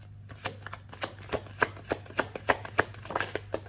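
A deck of tarot cards being shuffled by hand: a run of quick, papery snaps about three a second, starting about half a second in.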